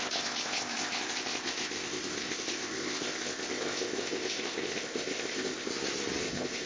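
Small engine and rear propeller of a homebuilt single-seat gyrocopter running steadily as the craft moves off along the ground.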